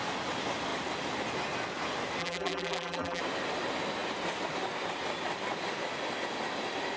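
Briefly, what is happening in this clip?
Freight train cars rolling steadily past at close range, a continuous rumble and rattle of wheels on rail.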